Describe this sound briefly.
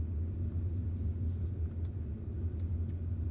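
Steady low rumble of a vehicle in motion, with faint scattered rattles and ticks.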